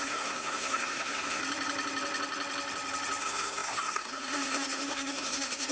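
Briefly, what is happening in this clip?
A run of sharp knocks and clicks.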